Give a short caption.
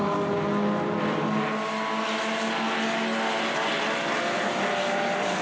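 Several IMCA Sport Compact race cars' four-cylinder engines running hard at racing speed, with their pitch rising and falling as the cars lap and pass. Now and then a single car stands out above the rest.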